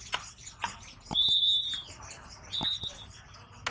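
Heavy cleaver chopping through a rawas (Indian salmon) on a wooden chopping stump: a few sharp knocks, the loudest near the end. In between comes a high-pitched squeal, held about half a second, twice.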